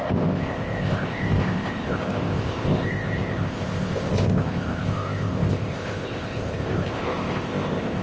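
Outboard-powered boats running through rough inlet waves: engines droning under the rush and splash of water, with wind buffeting the microphone and a few sharp thumps.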